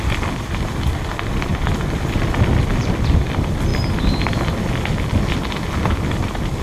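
Mountain bike riding over a bumpy dirt woodland trail: a steady low rumble of knobbly tyres and wind buffeting the microphone, with scattered rattles and clicks from the bike jolting over the ground.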